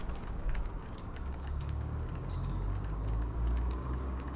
Latvia, Ventspils, at Livonian Order Castle
poles of the flags in wind